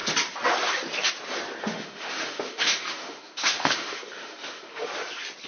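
Footsteps crunching and scuffing on loose rock and gravel, uneven and irregular, with sharp gritty crunches every half second to a second.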